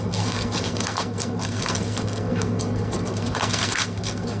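Kitchen knife cutting through the base of a napa cabbage: irregular crisp crunches and snaps as the firm stem and leaves give way, over a steady low hum.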